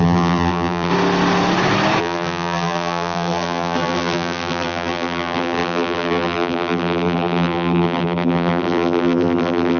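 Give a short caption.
Two drag-racing cars, one of them a black 1939 Ford coupe, launching and running a quarter-mile pass side by side at full throttle. The engine notes climb and drop back at each gear change.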